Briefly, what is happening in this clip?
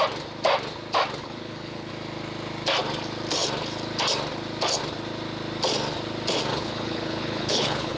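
Pressure washer running, its wand spraying water into a bucket of car-wash soap solution and churning it into foam.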